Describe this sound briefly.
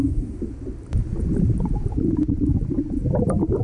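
Underwater camera audio.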